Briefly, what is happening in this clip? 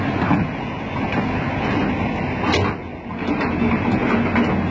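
Caterpillar 320D excavator's diesel engine running steadily, with irregular sharp metallic clanks of the steel crawler track as a thrown track is worked back onto the undercarriage.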